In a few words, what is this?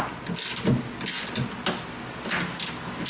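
ratchet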